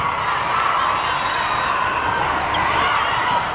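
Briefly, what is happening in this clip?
Volleyball rally in a big reverberant sports hall: a steady din of many voices from the surrounding courts, with sneakers squeaking on the court and a few sharp smacks of the ball being played.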